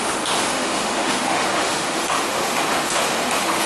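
Marker pen writing on a whiteboard: a string of short, faint ticks and taps as the strokes are made, with one sharper click at the very start.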